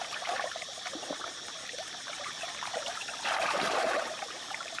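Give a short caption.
Muddy water sloshing and splashing as bare hands dig and grope through the mud of a shallow pool.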